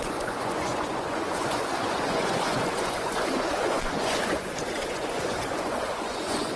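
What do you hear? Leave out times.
Small river running steadily over rocks, a constant rushing hiss.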